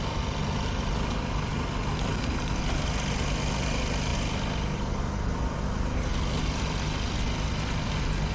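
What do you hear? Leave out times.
A vehicle running steadily, with a constant low engine hum and road noise.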